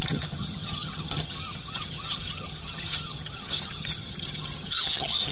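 Water sloshing as a child clambers onto a sit-on-top kayak, while a bird calls in a quick run of short rising-and-falling notes, about three a second. About five seconds in, a loud splash as the child drops off the kayak into the water.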